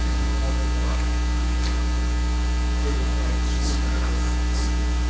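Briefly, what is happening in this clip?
Steady, faint electrical mains hum, a low buzz with a stack of even overtones that does not change.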